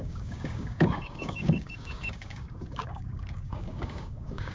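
Handling noise on a fishing kayak: two thumps, about a second in and just after, with a short run of rapid high ticks between them, over a steady low rumble.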